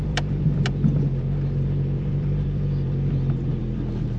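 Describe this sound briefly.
A 4x4's engine heard from inside the cabin while driving on loose sand.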